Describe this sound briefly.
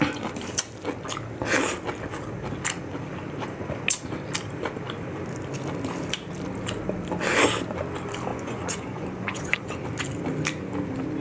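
A person eating rice and boiled pork with his fingers: chewing and wet mouth sounds, with scattered sharp clicks of a spoon against dishes and a bowl of broth.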